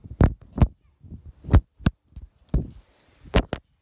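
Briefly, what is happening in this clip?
Irregular series of sharp thumps and knocks on a phone's microphone as the phone is swung about, about a dozen in all.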